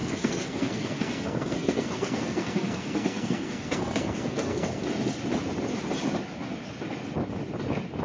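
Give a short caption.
Two passenger trains passing each other on adjacent tracks, heard from an open coach doorway.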